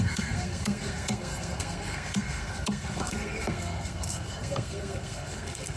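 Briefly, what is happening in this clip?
A large cleaver-like knife knocking and scraping against a whole red snapper and the wooden chopping block as the fish is cut.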